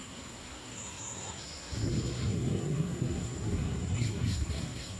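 Thunder in a rainforest storm over steady rain: a low rumble sets in suddenly about halfway through and lasts about three seconds. Birds call above it, with a few short chirps and a quick trill, then a run of quick falling notes near the end.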